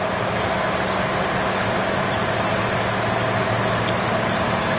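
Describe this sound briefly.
ALCO diesel locomotive leading a loaded freight train slowly toward the listener, its engine running with a steady low hum, over a steady high buzz of insects.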